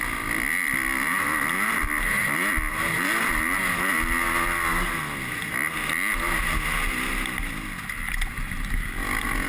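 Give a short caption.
Motocross bike engine heard from an on-board camera, revving up and down continuously as the rider accelerates and shifts around the track.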